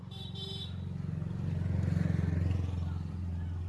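A motorcycle passing by on the road, its engine growing louder to a peak midway and then easing off, with a brief high-pitched horn toot near the start.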